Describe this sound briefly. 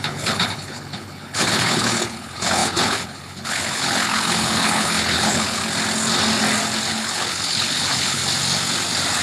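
Hasatsan DP 700 wood chipper driven by a tractor, chipping branches: a steady tractor engine under a loud grinding of wood being shredded.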